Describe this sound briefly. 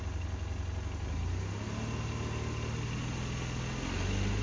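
Honda Silver Wing scooter's parallel-twin engine idling steadily.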